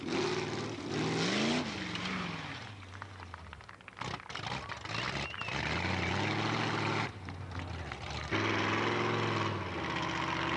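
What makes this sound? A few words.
car engine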